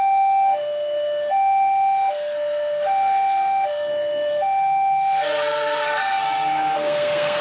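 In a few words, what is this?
level crossing alarm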